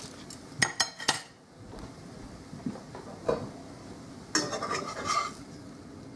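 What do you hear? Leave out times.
Metal spatula scraping and clinking against a stainless steel frying pan in several short bursts as slices of French toast are turned, over a faint steady sizzle.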